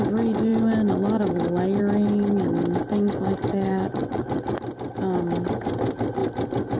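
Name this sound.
embroidery machine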